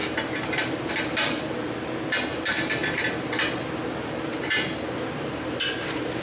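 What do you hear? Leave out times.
Irregular metal clinks and taps of a wrench, bolts and steel parts as a heavy steel front bumper is bolted back onto a street stock race car's frame.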